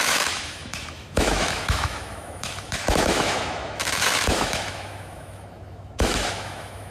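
Consumer fireworks going off: irregular sharp bangs, a quick cluster of them about three seconds in, with hissing rushes that die away between the shots.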